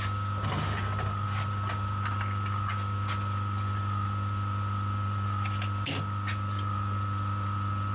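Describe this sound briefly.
Small metal lathe running steadily with a hum and a high whine, with scattered light clicks.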